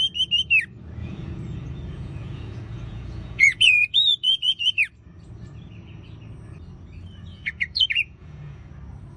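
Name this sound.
thrush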